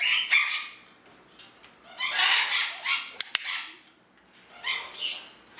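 Double yellow-headed Amazon parrot giving several harsh, hissy calls. A training clicker clicks twice sharply about halfway through.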